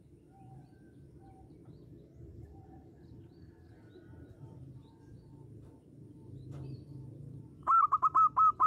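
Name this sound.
bird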